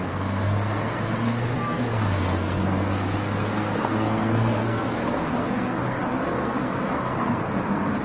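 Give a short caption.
Steady vehicle noise: car engines running and road traffic, with a low hum throughout.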